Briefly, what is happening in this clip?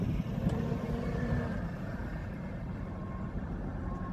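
Diesel city buses running and idling close by.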